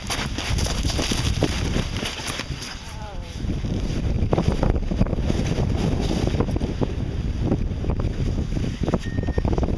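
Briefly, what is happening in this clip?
Wind buffeting the camera microphone of a tandem paraglider just after launch.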